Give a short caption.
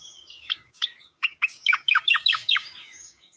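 Striated grassbird (cica koreng) singing.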